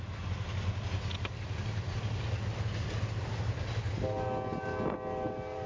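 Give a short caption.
Locomotive horn sounding two long blasts.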